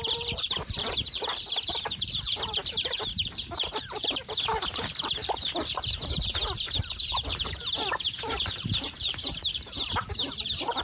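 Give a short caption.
A brood of chicks peeping constantly in high, rapid cheeps, with hens clucking now and then among them. Many short taps run through it as the chickens peck grain off a tarp.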